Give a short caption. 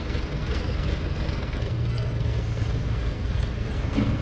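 Diesel engines of a Takeuchi mini excavator and a backhoe loader running together as they lift and set a heavy concrete catch basin.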